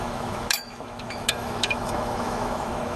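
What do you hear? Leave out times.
Irregular metallic clicks and clinks of a hand tool on the alternator's lower mounting bolt as it is threaded in and tightened.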